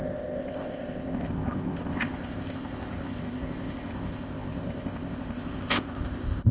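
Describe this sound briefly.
Small Suzuki outboard motor running steadily as it pushes a small boat across a lake, a low even hum.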